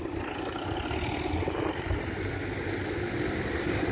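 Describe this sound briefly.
Motor vehicles passing on a nearby road.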